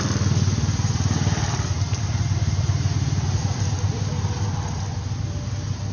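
An engine running steadily at a low, even pitch, with a faint hiss over it.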